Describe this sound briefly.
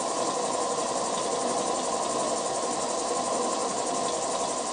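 Homemade model vertical steam engine with a spool valve running steadily on low steam pressure, about 3 pounds, together with the steady noise of the boiler's gas burner.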